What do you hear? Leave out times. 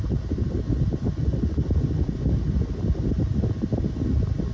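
A 2013 Airflo 6-inch plastic desk fan and a Challenge 9-inch chrome high-velocity desk fan running side by side on low speed, making a deep, steady rush of moving air. The Challenge is much the stronger of the two.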